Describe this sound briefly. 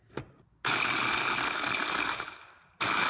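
Biscuits knocking and clicking as they are dropped into a plastic chopper bowl.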